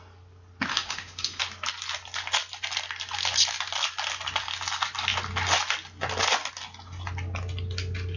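Foil wrapper of a 2016 Panini Prizm football card pack crinkling as it is torn open and pulled off by hand: a dense run of crackling that starts about half a second in and stops about six and a half seconds in, after a few light clicks.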